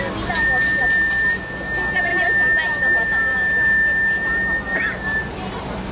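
A hand whistle blown in one long, steady, high blast of about five seconds, cutting off shortly before the end, over people chatting and a low steady hum.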